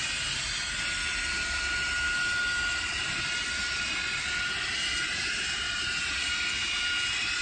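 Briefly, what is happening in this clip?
VSGO cordless handheld vacuum's high-speed motor running at full power: a high whine over rushing air.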